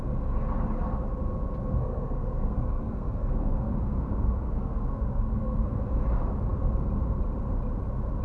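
Road noise inside a moving car: a steady low rumble of engine and tyres with a faint steady tone above it. Two oncoming cars swish past, about half a second in and again about six seconds in.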